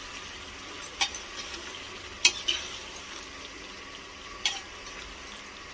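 A spoon stirring korma gravy in a kadhai, clinking sharply against the pan a few times, over the steady low sizzle of the gravy cooking on a low flame.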